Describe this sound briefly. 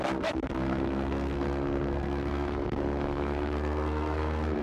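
Yamaha MT15's single-cylinder engine through an aftermarket Akrapovic exhaust, running steadily under load at cruising speed in fourth gear, its pitch dipping and rising a little with the throttle.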